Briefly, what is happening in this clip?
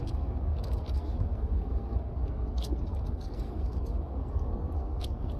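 Scattered light, sharp clicks and scratches of a Eurasian red squirrel's claws gripping rough tree bark as it moves on the trunk, over a steady low rumble.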